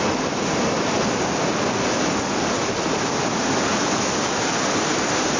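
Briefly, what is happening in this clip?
Bixler RC plane in flight heard from its onboard camera: a loud, steady rush of wind over the microphone mixed with the electric motor and propeller, with a faint whine on top.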